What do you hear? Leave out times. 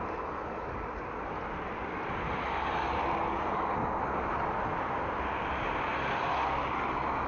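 City road traffic heard from a moving bicycle: cars and vans passing one after another, each swelling and fading, over a steady rush of riding noise.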